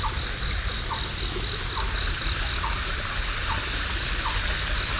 Beitou, Taipei - Environmental sounds
Morning in the mountains, Sony PCM D50 + Soundman OKM II
北投區, 台北市 (Taipei City), 中華民國